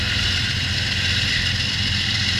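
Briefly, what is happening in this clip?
BNSF freight train passing close by.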